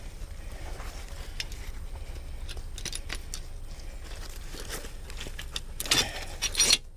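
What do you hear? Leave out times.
Steel trap chain and a body-grip trap clinking and rattling as they are handled, in scattered bunches of metallic clinks over a steady low rumble.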